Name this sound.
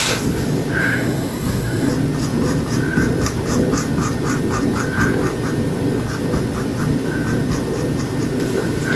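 dry-erase marker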